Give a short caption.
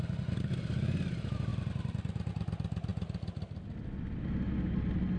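Cruiser motorcycle engine pulling away from a standstill, its exhaust pulsing rapidly and unevenly.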